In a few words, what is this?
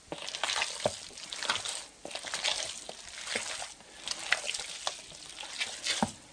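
meat mixing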